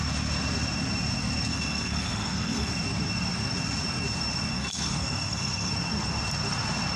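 Steady outdoor background ambience: a low rumble under a steady high-pitched whine, broken once, about four and a half seconds in, by a short sharp high squeak.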